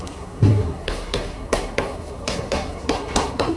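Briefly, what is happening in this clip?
Chalk tapping and scratching on a blackboard as words are written.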